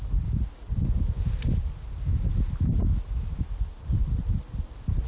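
Wind buffeting a phone's microphone outdoors: an irregular low rumble that swells and dips in gusts, mixed with some handling rustle.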